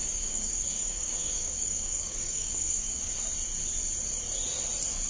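Crickets chirring in one steady, unbroken high-pitched drone, with a single faint click near the end.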